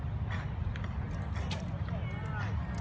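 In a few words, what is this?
voices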